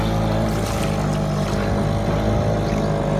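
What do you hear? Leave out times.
Engine of a wooden motorboat running steadily under way.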